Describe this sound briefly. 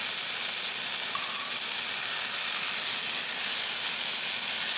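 Meat sizzling as it fries in a skillet over a campfire.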